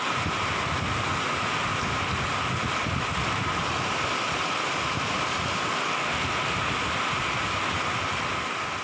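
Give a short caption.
Heavy rain pouring down steadily, a constant loud hiss of rain on the street and surfaces.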